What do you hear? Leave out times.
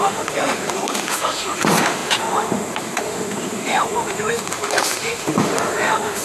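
Field hockey sticks knocking against hard balls: a scattering of sharp, irregular clicks.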